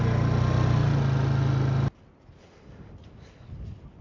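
A vehicle engine running steadily with a low drone, cutting off suddenly about halfway through and leaving only faint outdoor background.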